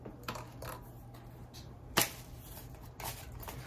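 Plastic pickguard being handled and laid onto an electric guitar body: scattered light clicks and taps, with one sharp click about two seconds in.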